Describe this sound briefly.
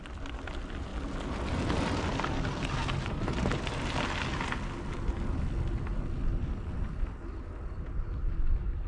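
Bicycle tyres rolling fast on a rough track with a crackling, gritty tyre noise over a low wind rumble on the microphone.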